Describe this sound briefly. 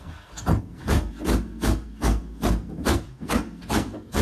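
A small stick beaten down again and again on a large inflatable toy and the hard floor under it.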